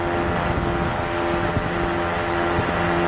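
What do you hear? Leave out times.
Pterodactyl Ascender II ultralight's engine and propeller running steadily in flight, the note pulsing slightly.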